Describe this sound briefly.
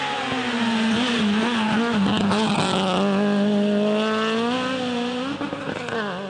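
Racing hatchback engines revving high as they pull out of a hairpin, the pitch climbing and dropping with throttle and gear changes.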